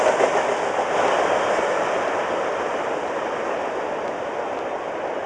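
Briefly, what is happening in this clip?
Short freight train rolling past, its steel wheels running on the rails.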